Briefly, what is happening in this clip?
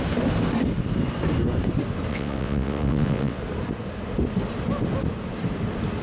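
Passenger train coach running on the rails, its wheels clattering over rail joints with a steady rumble and irregular knocks.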